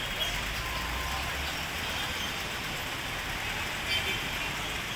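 Steady city traffic at a busy intersection: engines of cars, motorcycles and heavy trucks running together. A deep engine rumble stands out for the first second and a half as a heavy truck moves through.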